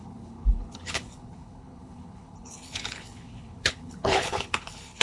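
Cardboard disc packaging being handled. A low knock comes about half a second in, then scattered clicks and short rustles of card against card, the loudest near the end.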